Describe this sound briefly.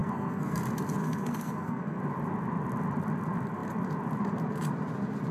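Running noise of an E3-series Komachi Shinkansen train heard inside the passenger car: a steady low noise of wheels on rails.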